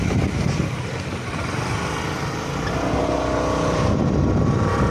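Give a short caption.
Wind buffeting the microphone over the rumble of a moving vehicle's road noise.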